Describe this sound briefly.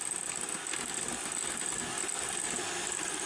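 A few knocks against a glass bowl.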